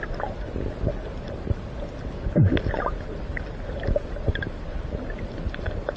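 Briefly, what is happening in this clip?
Muffled underwater sound picked up by a submerged camera.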